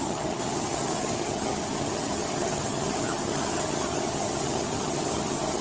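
Rushing white water of a rocky cascade pouring over boulders close by: a loud, steady, unbroken hiss of falling and churning water.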